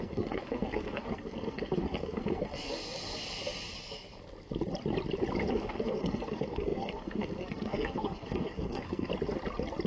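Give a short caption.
Scuba diver breathing through an open-circuit regulator.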